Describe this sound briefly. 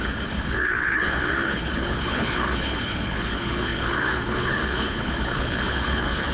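Dirt bike engine running while riding a motocross track, its pitch wavering up and down with the throttle.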